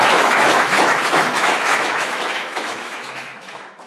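Audience applauding, the clapping thinning out from about halfway through and dying away near the end.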